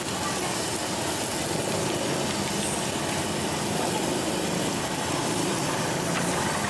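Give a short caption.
Hot oil sizzling steadily in a wok as long dough sticks deep-fry, with a steady engine-like hum underneath.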